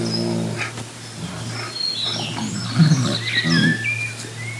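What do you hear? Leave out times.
Dogs growling at play, a German Shepherd and a Doberman puppy.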